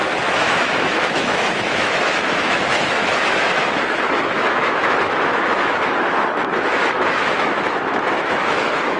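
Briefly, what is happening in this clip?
Steady wind rushing over the camera microphone, a loud, even hiss with no breaks.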